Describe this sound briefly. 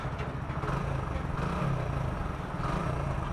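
Hero Honda Splendor Plus single-cylinder four-stroke motorcycle engine running after a rebuild with crank repair and new piston rings.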